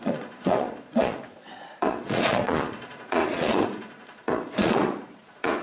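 Hand plane cutting shavings from a wooden board in a series of short, repeated strokes.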